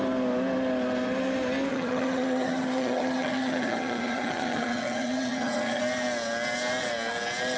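Several 30 hp racing tunnel-boat outboard engines running at full throttle together, a steady high-pitched drone whose pitch wavers slightly as the boats race.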